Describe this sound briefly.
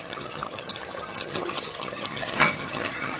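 Chopped green papaya pushed by hand from a metal bowl into a pot of chicken cooking in broth, with the pieces clattering in and a few sharp knocks of the bowl against the pot. The pot bubbles steadily underneath.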